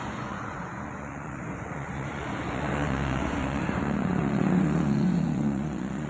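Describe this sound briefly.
Busy highway traffic passing close by: intercity buses and motorcycles going past one after another, engine and tyre noise swelling and fading with each pass.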